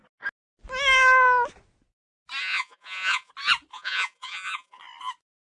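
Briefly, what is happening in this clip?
Horses whinnying.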